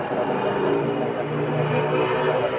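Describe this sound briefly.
A group of men reciting dhikr together in unison, chanting with long held notes.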